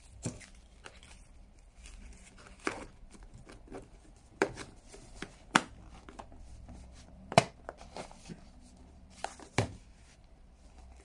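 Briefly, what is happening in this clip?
Plastic bags crinkling as they are stuffed into a hard plastic bag dispenser, with a series of sharp clicks and knocks from the plastic parts.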